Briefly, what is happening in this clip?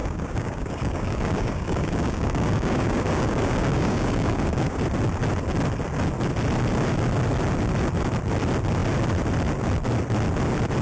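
Heavy wind rushing over the microphone of a moving motorcycle, loud and steady, with the bike's engine running underneath.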